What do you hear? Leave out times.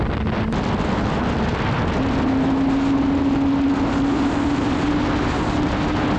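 Motorcycle engine running at a steady cruising speed on the road, its note holding one pitch and slowly drifting upward, with wind rushing over the microphone.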